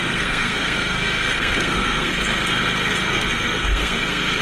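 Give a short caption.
Riding lawn mower's engine running at a steady speed as it drives over rough dirt and brush.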